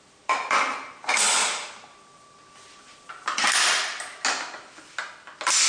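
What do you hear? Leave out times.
Replica PPSh-41 submachine gun being handled, its drum magazine seated and its metal parts worked, giving a series of sharp metal clacks. There are about seven of them.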